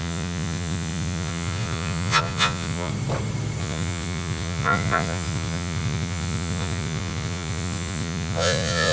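Metal camp cookware knocking: two sharp clinks about two and a half seconds in and two more about five seconds in as the steel kettle and stove windscreen are handled. Then a brief splash of water poured from a plastic bottle into the steel kettle, over a steady low hum.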